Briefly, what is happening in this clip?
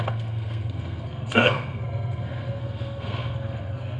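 Sharp clicks and knocks from hands handling wires and parts during refrigerator rewiring.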